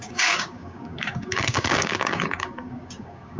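A shiny plastic blind-bag package crinkling as it is handled in the hands, with a louder run of crackling about one and a half seconds in.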